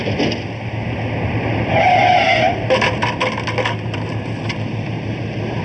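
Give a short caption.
Car driving up and turning in.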